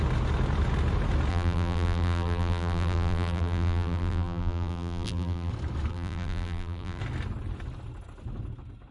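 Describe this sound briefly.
Single piston engine and propeller of a PJC-2 Harlow heard from inside its cockpit, running steadily at a low-power taxi.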